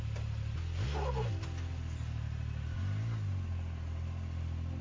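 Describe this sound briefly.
Rally buggy engine running steadily.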